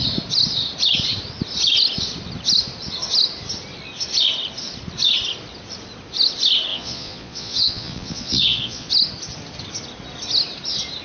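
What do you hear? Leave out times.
Small birds chirping.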